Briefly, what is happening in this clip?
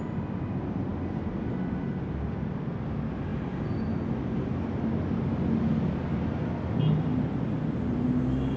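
Fairly heavy city street traffic: a steady rumble of passing car engines and tyres, with a few brief high-pitched toots.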